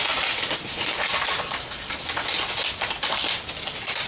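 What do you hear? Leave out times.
A sheet of paper being folded and creased by hand into a paper fortune teller: irregular crinkling and rustling.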